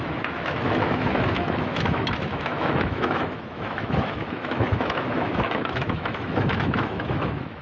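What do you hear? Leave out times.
Tornado winds blowing hard and buffeting the microphone in a loud, continuous rush that eases briefly a few times before gusting again.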